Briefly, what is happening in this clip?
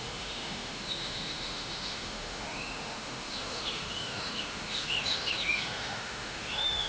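Small birds chirping faintly: many short, arched chirps, some in quick runs, scattered throughout over a steady outdoor hiss, from a flock of small seed-eating birds feeding on the ground.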